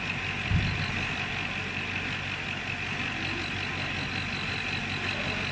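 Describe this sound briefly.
Benchtop laboratory vortex mixer running steadily, shaking a test tube held down on its cup to mix the contents.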